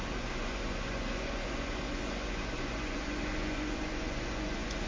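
LG Direct Drive 12/7 kg front-load washer-dryer running in a diagnostic test, giving a steady mechanical hum with a faint steady tone.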